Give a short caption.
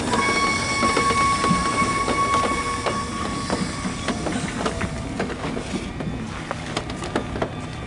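Korail passenger coaches rolling along the platform, wheels clicking over rail joints, the running noise getting steadily quieter.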